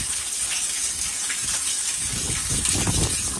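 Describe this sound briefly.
Heavy, steady rain falling on grass, with water streaming off the edge of a porch roof and splashing.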